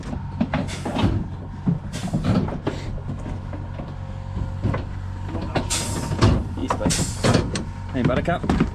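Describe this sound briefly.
Repeated clanks and rattles of a metal sheep-handling crate and its gates as hoggets are run through for scanning, over a steady low hum.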